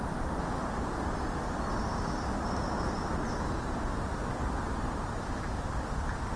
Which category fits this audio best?
Soundscapes > Nature